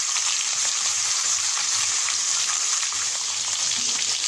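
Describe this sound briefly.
Fish steaks frying in hot oil in a wok.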